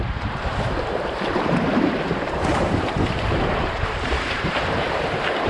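Rushing, splashing water of a small river rapid as a whitewater kayak runs through it, the bow breaking through the white water, with wind buffeting the microphone.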